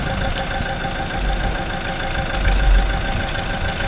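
Heavy equipment engine idling steadily, with a steady whine over it and a low rumble that swells now and then.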